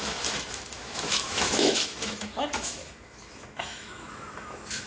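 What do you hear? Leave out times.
Cardboard box being handled and opened: repeated rustling, scraping and tapping of cardboard and packaging.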